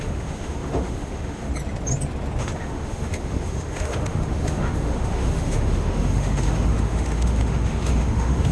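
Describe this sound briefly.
Four-wheel-drive jeep driving over a rough gravel track, its engine a steady low rumble under road noise, with scattered rattling clicks.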